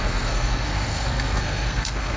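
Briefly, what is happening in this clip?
Cooked crab shell being cracked and pulled apart by hand: a few sharp snaps.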